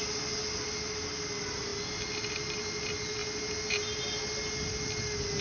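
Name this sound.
electric motor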